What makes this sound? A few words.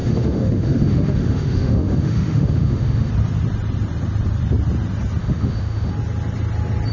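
motorcycle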